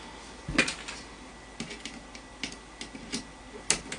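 Scattered light clicks and taps of small gun parts being handled, as a bottom plate is fitted onto a GSG-5 lower assembly.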